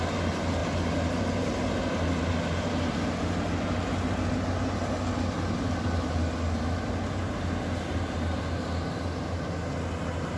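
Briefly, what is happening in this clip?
Yanmar YH850 rice combine harvester's diesel engine and threshing machinery running steadily under load while cutting paddy.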